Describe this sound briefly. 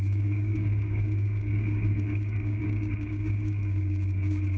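Off-road vehicle driving slowly along a rough dirt track.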